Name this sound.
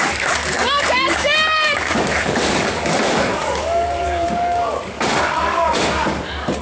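wrestling crowd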